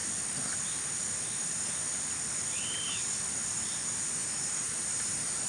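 Steady, high-pitched chirring of insects in the fields, with one short rising-and-falling whistled note about two and a half seconds in.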